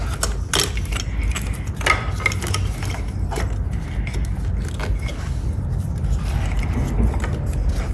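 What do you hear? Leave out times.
Plastic fuel injector wiring connectors being handled, unclipped and pushed together by hand.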